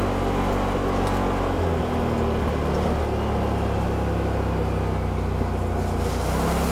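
ATV engine running under way on the trail. Its note shifts about one and a half seconds in and rises near the end as the throttle changes.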